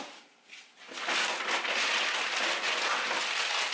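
Plastic packaging crinkling and rustling as it is handled, starting about a second in and going on without a break.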